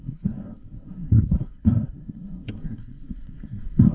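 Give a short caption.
Muffled rush of water against an underwater camera housing as a freediver swims.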